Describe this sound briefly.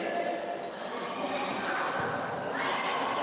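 Volleyball rally in a large echoing sports hall: a few sharp slaps of the ball being played, over continuous indistinct voices of players and spectators.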